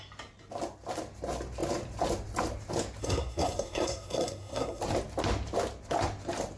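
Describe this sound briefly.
Chicken drumsticks and oily diced vegetables tossed in a stainless steel mixing bowl.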